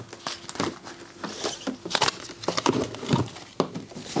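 Handling noise: a plastic vacuum-sealer bag rustling, with a run of irregular clicks, knocks and a few heavier clunks as the vacuum sealer is handled and lifted off its case.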